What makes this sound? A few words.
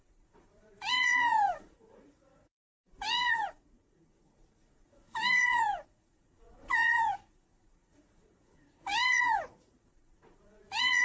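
cat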